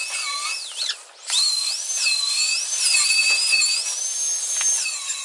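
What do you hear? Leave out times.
Angle grinder cutting into steel in several runs, its whine dipping and rising as it is pressed on and eased off.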